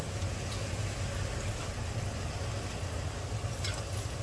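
Hotteok frying in a shallow pool of oil on a griddle, over a steady low hum. A spatula clicks against a pancake about four seconds in.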